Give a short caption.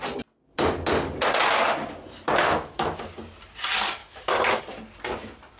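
Small hammer tapping tacks into the thin bentwood rims of round wooden boxes, in quick clusters of sharp taps with short pauses, along with wooden hoops knocking and rubbing on a metal workbench.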